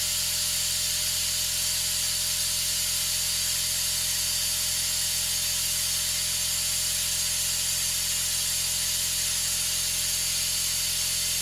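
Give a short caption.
Compressed-air venturi brake bleeder running, a steady loud hiss of air as it sucks old brake fluid out through the caliper's bleed nipple, over a steady hum.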